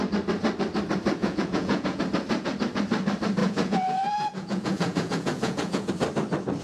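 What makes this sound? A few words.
steam locomotive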